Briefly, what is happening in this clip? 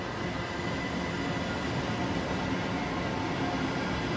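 Siemens Desiro ML electric multiple unit pulling away from the platform: a running rumble with a whine of several steady tones from the electric drive, growing slightly louder.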